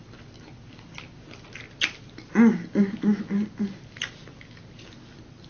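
Close-miked eating of fried shrimp and macaroni and cheese: chewing with wet mouth clicks and smacks. Past the middle come four short hummed 'mm' sounds.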